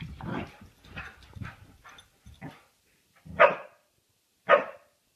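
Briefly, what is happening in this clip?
Brittany spaniel barking in play.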